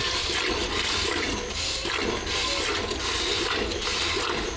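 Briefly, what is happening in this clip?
Cow being milked by hand.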